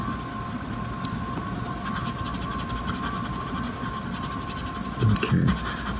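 Coloured pencil scratching faintly on paper in quick light strokes, shading blue along a map's coastline. A short louder low sound about five seconds in.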